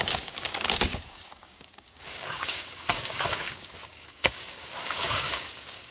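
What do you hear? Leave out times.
Rustling of banana leaves and dry grass as the banana plant is handled, with several sharp chops of a knife into the soft banana stalk spread through it.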